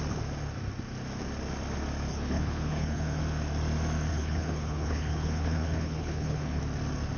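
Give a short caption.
Yamaha ATV's single-cylinder four-stroke engine running under throttle on a trail ride, a steady low note.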